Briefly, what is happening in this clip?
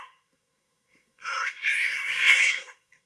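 Small dog, a chihuahua, yapping in short single barks, about eight spread across the stretch. Between them a baby squeals and laughs.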